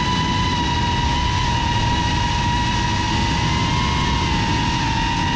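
GEPRC FPV quadcopter's brushless motors and propellers whining at a nearly steady pitch, over a low rush of air noise.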